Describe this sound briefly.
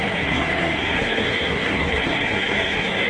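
Align T-Rex 500 electric RC helicopter in flight, heard from its onboard camera: a loud, steady whine from the motor and drive gears with the rush of the spinning rotor. The pitch holds level.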